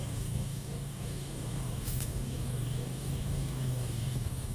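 A single sharp crack of a PCP air rifle firing a fishing dart, about two seconds in, over a steady low hum.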